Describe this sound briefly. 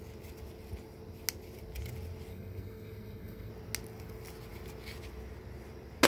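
Green bean pods snapped off the vine by gloved hands.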